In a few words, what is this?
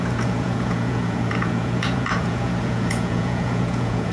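screwdriver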